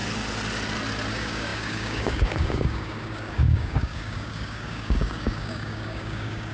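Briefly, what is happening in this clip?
Battery-powered flex-track toy train running on plastic flexible track, its small electric motor giving a steady hum and whir.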